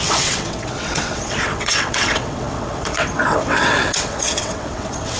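Handling noises from a plastic lamp-oil bottle, a small funnel and a metal hurricane lantern: a few sharp clicks and taps with light rustling, the loudest tap about four seconds in.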